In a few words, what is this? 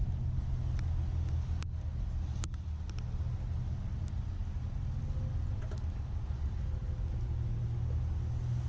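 engine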